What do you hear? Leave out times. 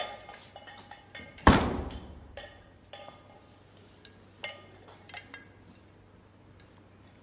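Metal cookware hanging from a backpack clinking and knocking as the wearer walks.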